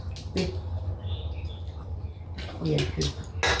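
Crab-leg shells being twisted and snapped apart by hand, giving a few sharp cracks with pauses between, the sharpest near the end. A steady low hum runs underneath.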